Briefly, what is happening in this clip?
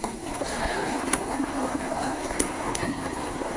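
Thick raw tomato-and-pepper adjika being stirred with a spoon in a stainless steel pot: faint wet squelching, with a few light clicks scattered through.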